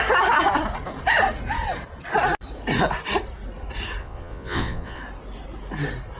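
A young woman laughing and giggling in short bursts, cut off abruptly about two seconds in; fainter short sounds follow.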